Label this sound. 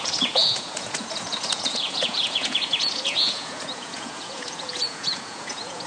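songbird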